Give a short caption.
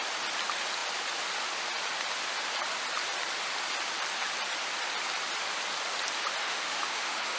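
Light rain falling steadily in a forest: an even hiss with scattered sharp ticks of single drops.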